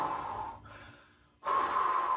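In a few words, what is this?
breathing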